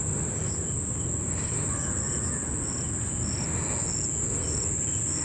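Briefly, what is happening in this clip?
Insects trilling in one steady high-pitched note, over a continuous low rumbling background noise.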